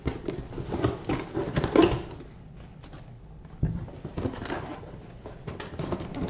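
Cardboard box opened by hand: flaps pulled open and the cardboard scraping and rustling in irregular small knocks and scuffs, with a quieter pause midway.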